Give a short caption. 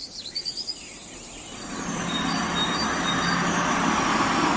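Outdoor ambience fading in out of silence as a track's intro: a few bird chirps.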